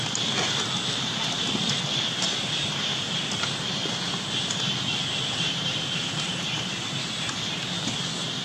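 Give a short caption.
Steady outdoor ambience: a constant high-pitched insect drone with a few faint clicks.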